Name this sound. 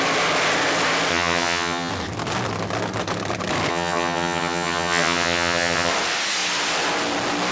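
funny car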